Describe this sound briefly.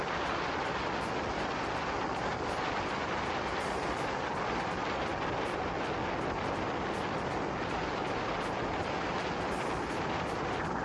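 Steady rush of wind and tyre noise from an electric scooter ridden at speed over wet pavement, picked up by a camera microphone mounted on the scooter.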